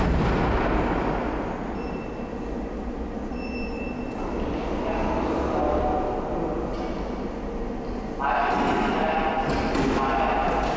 Aalst, België - Aalst station
An unpleasant atmosphere in the waiting room, with a lot of reverberation. Then on the platforms, two trains pass, one to Jette and the other towards Gent. At the end of the recording, the door closes again and ends this sound.
Aalst, Belgium